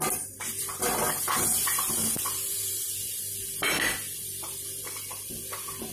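Cooking utensils clattering against a pan as chopped onion and garlic go into the oil, in scattered knocks and clinks with a louder double clank about three and a half seconds in. A faint steady high hiss runs underneath.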